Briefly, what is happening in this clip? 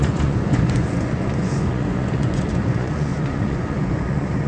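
Steady low rumble of a car driving along a highway, its engine and tyre noise running evenly.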